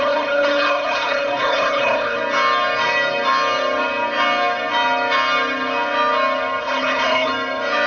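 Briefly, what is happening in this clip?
Church bells pealing continuously, struck in a quick, steady run with their tones overlapping and ringing on.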